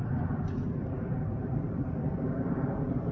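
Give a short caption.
Boeing 737-700 jet airliner with CFM56-7B engines passing overhead: a steady, low, rumbling engine roar.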